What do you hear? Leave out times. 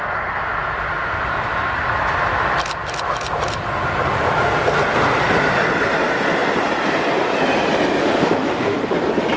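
Class 383 Siemens Vectron electric locomotive hauling a passenger and car-carrier train past at speed, with wheels clattering over the rails and some wheel squeal.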